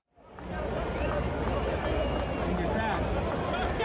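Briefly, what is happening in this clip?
Stadium crowd noise at a football game: many voices shouting and talking at once.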